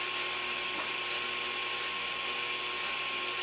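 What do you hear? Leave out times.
Ridgid TS3650 table saw running with a steady motor hum, its blade cutting wooden boards in successive passes to form shiplap and scalloped profiles. The cutting sound changes abruptly several times, from one pass to the next.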